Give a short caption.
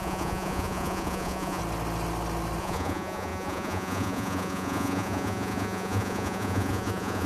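Engine of a mobile aircraft arresting-gear unit idling steadily.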